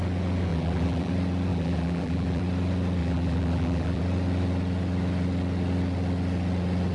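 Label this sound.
aircraft engine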